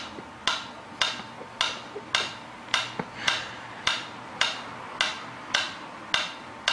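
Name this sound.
metronome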